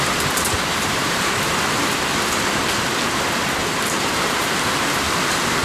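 Steady rain falling, an even hiss with a few faint drops ticking now and then.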